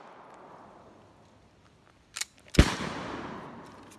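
Semi-automatic pistol fired twice, about half a second apart; the second shot is the louder and its echo rolls off over a second or so. At the start, the echo of the shots just before is still fading.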